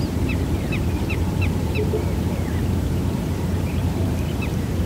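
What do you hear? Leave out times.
Birds calling over water.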